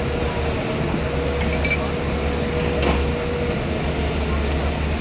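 Passenger train running away along the track: a steady low rumble, with a faint steady tone that holds for about four seconds and then stops.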